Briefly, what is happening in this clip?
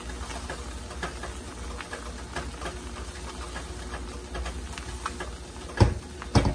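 Pot of chicken broth boiling with dumplings in it: a faint, steady run of small bubbling pops.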